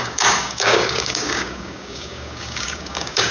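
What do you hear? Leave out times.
Slime being squeezed, folded and stretched by hand, giving runs of sharp, wet clicks and pops, with quieter stretches between the runs.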